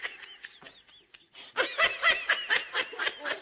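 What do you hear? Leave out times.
Rapid, high-pitched laughter.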